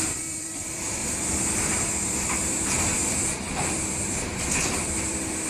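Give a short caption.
Six-seat 5D cinema motion platform moving on its actuators as the seat row pitches and rolls: a steady hum that stops and restarts, with repeated mechanical knocks and clatters.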